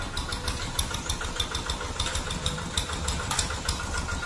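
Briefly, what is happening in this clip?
A motor running steadily, a low even rumble, with scattered light clicks over it.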